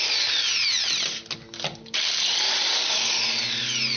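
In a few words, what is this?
impact driver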